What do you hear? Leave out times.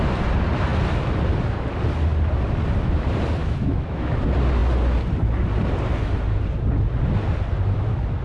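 Wind buffeting the microphone over the wash of ocean water around a small open boat.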